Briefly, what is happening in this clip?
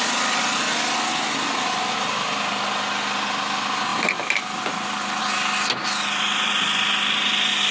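Yanmar 3GM30 three-cylinder marine diesel running steadily at idle.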